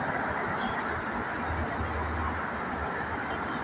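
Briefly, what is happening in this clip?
Steady hum of city road traffic from the street below.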